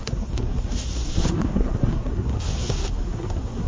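Large fire burning: a steady low roar with a few sharp crackles near the start and two short bursts of hiss, about a second in and near three seconds.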